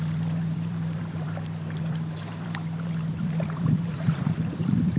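Small dog wading in shallow lake water at the shore, the water lapping and sloshing around its legs, with heavier splashing in the last second or two. A steady low hum runs underneath.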